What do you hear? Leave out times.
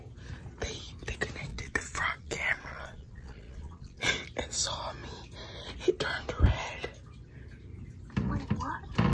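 Hushed whispering, broken up by short scattered rustles.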